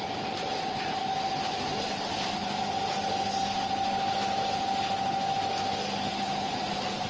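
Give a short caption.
Vertical form-fill-seal packing machine with a multi-head weigher running in production: a steady mechanical hum carrying a constant whine, with faint ticks and clicks from the mechanism.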